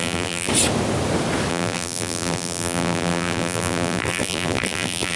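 Chalk writing on a chalkboard: faint scratching strokes, a longer scratch about two seconds in, then a run of quick strokes and taps from about four seconds in.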